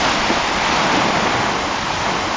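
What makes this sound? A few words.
ocean waves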